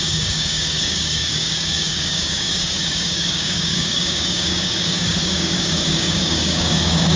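Low, steady engine hum with an even high-pitched hiss over it; the hum swells louder near the end.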